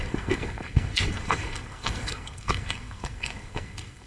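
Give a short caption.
A person chewing and biting close to the microphone: mouthfuls of goat offal and raw cucumber, with many sharp, irregular crunches and clicks.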